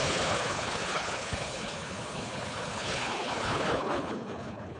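A bang fai saen, a large Isan black-powder rocket, lifting off from its launch tower: its motor burns with a loud, even rushing noise that fades over the last second or so as the rocket climbs away.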